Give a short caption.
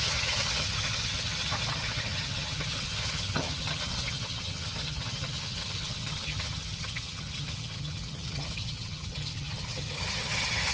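Food sizzling in a hot steel wok over a wood fire, stirred with a metal spatula that taps and scrapes the pan now and then.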